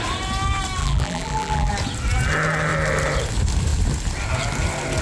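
Sheep in a moving flock bleating: two wavering bleats in the first two seconds, then hoarser bleats in the middle and near the end.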